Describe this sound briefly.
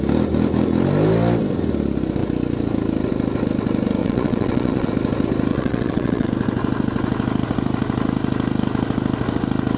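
Saito 125 four-stroke glow engine running on a ground test, turning a propeller that is too big for it, on 5% nitro fuel. It runs steadily.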